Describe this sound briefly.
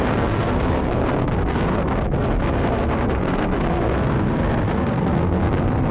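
Steady wind noise buffeting the camera's microphone, a dense low rumble that does not change.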